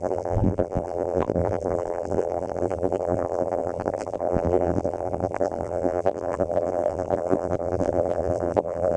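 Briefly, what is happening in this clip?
Muffled underwater sound from a camera held below the surface: a steady watery rush with fine crackling.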